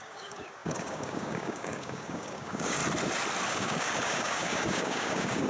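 Wind gusting on the microphone over choppy river water, with the slap and wash of small waves; it steps up suddenly about half a second in and grows louder again about two and a half seconds in.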